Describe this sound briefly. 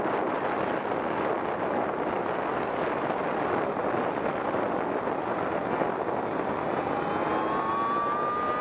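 Skywalker V6 FPV plane in flight, heard from its onboard camera: a steady rush of airflow and propeller noise.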